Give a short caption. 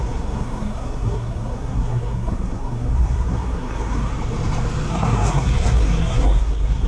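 Steady low rumble of a car's engine and tyres heard from inside the cabin while it is driven.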